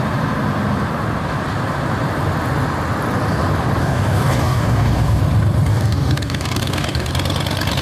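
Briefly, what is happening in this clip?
Night street traffic noise.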